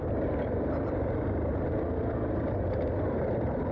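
Yamaha motorcycle running steadily while being ridden over a rough trail, its engine mixed with heavy wind and road noise on the microphone.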